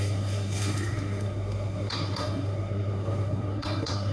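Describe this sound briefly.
Three pairs of short, sharp clicks.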